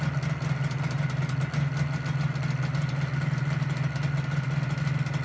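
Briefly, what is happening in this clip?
Yamaha RD350 YPVS two-stroke parallel-twin engine, freshly rebuilt, running at a steady idle.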